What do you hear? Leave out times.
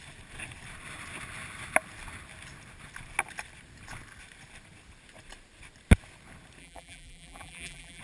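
Mountain bike rolling over a gravel track: tyres crunching on loose stones, with rattles and sharp knocks from the bike over bumps.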